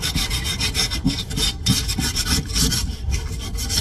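220-grit sandpaper rubbed by hand over a painted wooden table leg in a light scuff sand: faint, quick back-and-forth scratching strokes.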